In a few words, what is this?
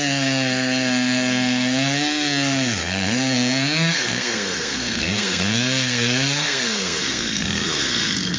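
chainsaw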